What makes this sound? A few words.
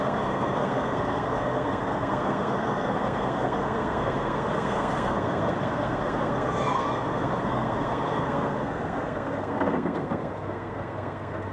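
diesel engine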